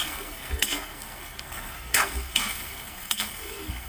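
Shrimp frying in butter in a metal wok, sizzling steadily, while a long-handled spatula stirs them with irregular knocks and scrapes against the pan.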